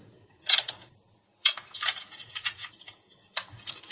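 Hard plastic clicking and knocking as a small battery tester is handled and fitted into a Nerf Barricade blaster's plastic shell: a single click about a second in, then a quick irregular run of clicks and a few more near the end.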